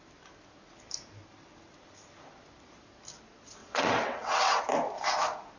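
A few faint ticks of pliers on thin steel tabs, then about four seconds in a sharp click and a couple of seconds of scraping and rattling as the sheet-metal model is handled and moved.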